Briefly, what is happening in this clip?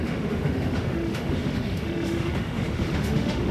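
Heritage train passing close, hauled by an FS E.646 electric locomotive with steam locomotive 746.038 in the consist.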